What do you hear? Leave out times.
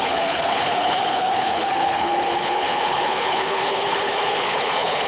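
Nagoya subway 6050-series train pulling out of an underground station. After steady tones from the standing train and two short clatters, the VVVF inverter and traction motors whine in several rising tones as it accelerates away over a steady rumble of wheels.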